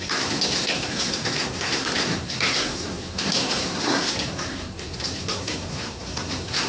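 Akita puppies' paws pattering and claws ticking on the hard floor of a wooden whelping box as the litter moves about: a steady run of light, irregular clicks.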